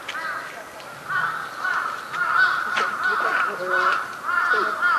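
Birds calling over and over in quick series of short arched notes, getting louder after about a second.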